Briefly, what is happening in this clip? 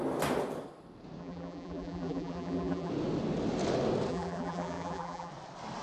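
Hot Wheels die-cast monster trucks rolling fast down plastic track, a steady rumble broken by a few sharp clacks as the toys hit track joints and bumps.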